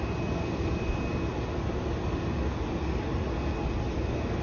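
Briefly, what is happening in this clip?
Jet airliner's turbines running steadily on the apron: a loud, even drone with a constant high whine over it.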